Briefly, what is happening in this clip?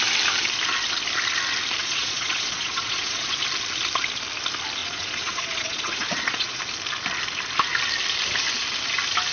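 Batter-coated chicken drumsticks deep-frying in hot oil in an iron wok.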